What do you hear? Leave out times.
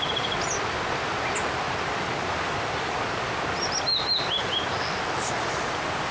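Blue-and-white flycatcher singing two phrases over a steady hiss of background noise.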